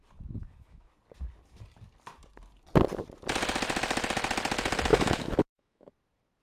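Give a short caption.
Scattered knocks and bumps, the loudest just before a burst of rapid machine-gun fire.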